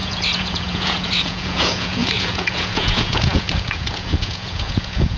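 Hoofbeats of a horse trotting on arena sand, growing louder from about two and a half seconds in as it passes close.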